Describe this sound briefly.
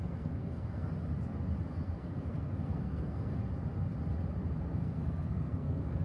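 Steady low rumble of an Airbus A380's engines and airflow heard inside the cabin during the descent.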